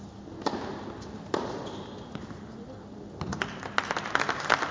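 Two sharp hits of a tennis ball about a second apart, then applause breaking out about three and a half seconds in and building as the point ends.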